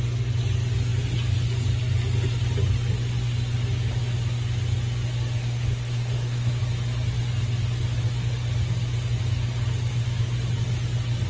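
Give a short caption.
Water running steadily from a bathroom tap while a face is rinsed, with a steady low hum underneath.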